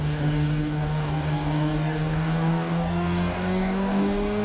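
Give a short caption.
Classic Mini race car's BMC A-series four-cylinder engine at racing speed, heard from inside the cabin. Its note falls and climbs again through the corners.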